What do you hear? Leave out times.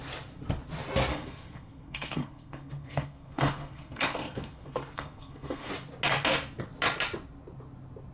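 Cardboard case and metal card tins handled and unpacked: a string of irregular clicks, taps and knocks with brief scrapes, as tins are lifted out and set down on a glass counter and a tin lid is worked open.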